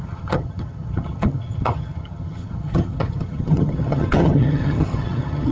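A person getting into a car: a few sharp clicks and knocks, then the car door shut with one loud thump about four seconds in, over a low steady rumble.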